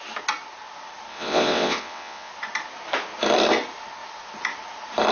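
Marking knife scoring a line into wood along a steel rule: a few short scratching strokes with light clicks between, the knife going over the same line in repeated passes to deepen it.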